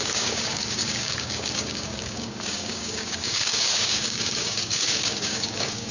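Plastic gloves and plastic film crinkling and rustling as a wrapped sushi roll is squeezed and shaped by hand, loudest about three and a half seconds in. A low steady hum runs underneath.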